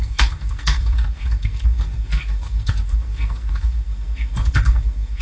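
Typing on a computer keyboard: irregular key clicks, with a steady low hum underneath.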